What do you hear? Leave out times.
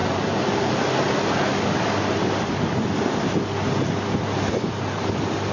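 Wind rushing over the microphone and sea water washing against a boat's hull, over a steady low hum from the boat's engine.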